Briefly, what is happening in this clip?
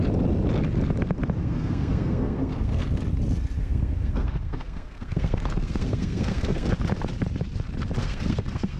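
Wind buffeting the microphone of a mountain biker's on-board camera during a fast descent, over tyre noise and the bike rattling across rough trail.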